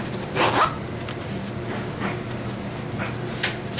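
The zipper of a small handmade fabric pouch being pulled open: two short zips within the first second, then faint handling of the fabric.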